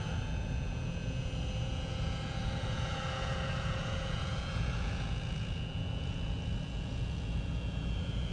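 Radio-controlled T-Rex 700 helicopter flying at a distance: a faint steady whine from its motor and rotor over a steady low rumble.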